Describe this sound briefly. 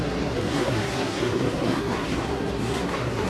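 Train rolling past at close range, with a steady wheel-on-rail rumble.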